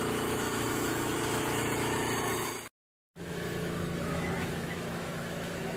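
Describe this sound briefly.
A steady mechanical hum like an unseen engine idling.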